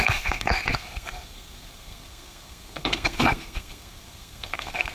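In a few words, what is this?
car liftgate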